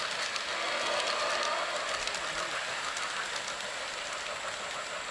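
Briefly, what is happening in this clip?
O-gauge model steam trains rolling on garden track, their onboard sound systems playing Norfolk & Western steam-locomotive running sounds.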